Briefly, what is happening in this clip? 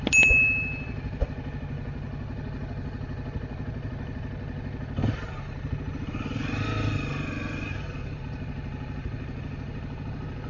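Motorcycle engine running steadily on the move.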